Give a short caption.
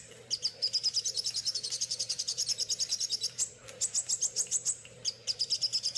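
Male olive-backed sunbird (sogon) singing hard.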